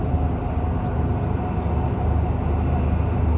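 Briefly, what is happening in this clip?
An engine running steadily, a continuous low rumble with no change.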